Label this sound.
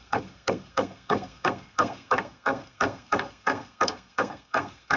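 hammer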